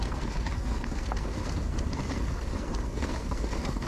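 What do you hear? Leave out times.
Wind rumbling over the microphone of an electric mountain bike's handlebar-view camera, mixed with tyres rolling over a dirt singletrack. Frequent clattering knocks from the bike's frame and drivetrain as it rides over bumps.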